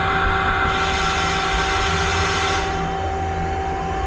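A Mazak CNC lathe's steady machine hum with two held tones. Over it runs a hiss that cuts off about three seconds in, as the X axis is jogged on the handwheel while the dial indicator rides the gauge block.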